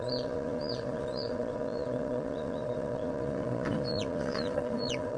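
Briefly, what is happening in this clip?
Lavender Ameraucana chick peeping as it hatches.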